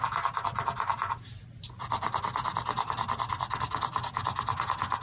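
Colored pencil scribbling on paper, shading in a square with quick back-and-forth strokes, about six or seven a second. There is a short pause a little over a second in, then the scribbling resumes.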